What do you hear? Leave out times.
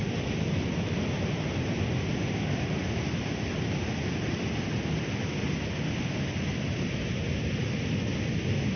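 Sea surf and wind making a steady, even rush.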